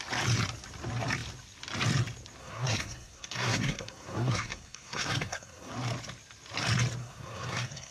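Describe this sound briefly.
Electrolux LDD16 16 kg top-loading washing machine agitating a load on its extra-low water level.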